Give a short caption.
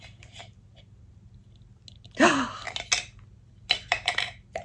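Scattered clicks and crinkling from a Funko Soda can and its plastic-wrapped figure being handled.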